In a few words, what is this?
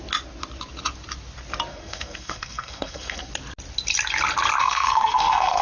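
drink pouring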